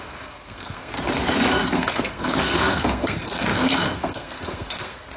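Roller blind being raised by pulling its bead chain through the clutch: a fast, continuous run of rattling clicks lasting about four seconds, loudest in the middle, then trailing off.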